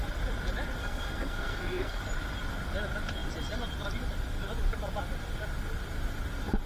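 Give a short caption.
Steady city street traffic.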